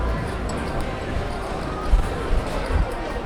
Soundscapes > Urban
Las Vegas Casino Slot Machines 2
Typical Las Vegas Casino Slot Machines sound.
slot-machine, slots